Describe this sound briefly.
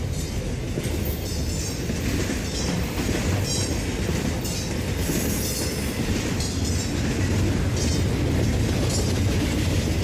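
Intermodal freight cars (double-stack container well cars and trailer flatcars) rolling past at track side: a steady low rumble of steel wheels on rail, with a repeated clicking as wheels cross rail joints.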